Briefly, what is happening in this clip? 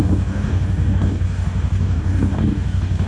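ATV engines running and revving up in irregular surges as the machines push through ice and water.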